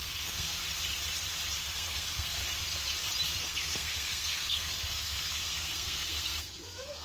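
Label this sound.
hiss and birds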